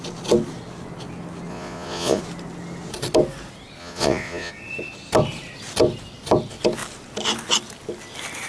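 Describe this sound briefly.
Small blade of a Victorinox Huntsman pocket knife cutting slivers out of the gaps between the tines of a carved wooden fork.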